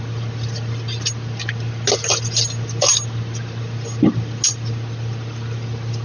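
Long metal blade scraping and clinking against concrete edging and pavers while weeds are scraped out: a run of short, sharp metallic scrapes and clinks over a few seconds, the last the loudest, then they stop.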